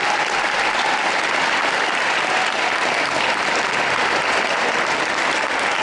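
Audience applauding steadily, a dense run of many hands clapping.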